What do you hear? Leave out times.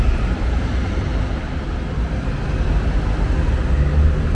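City street traffic: cars and scooters passing through a busy intersection, a steady low rumble of engines and tyres.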